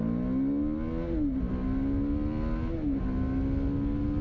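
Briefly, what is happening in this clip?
TVS Apache RR 310's single-cylinder engine under full-throttle acceleration from a standing launch in track mode. The revs sag as the clutch bites.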